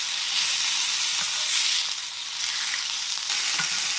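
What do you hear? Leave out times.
Beef chuck flap steak frying in a ribbed grill pan, later with sliced mushrooms and onion alongside.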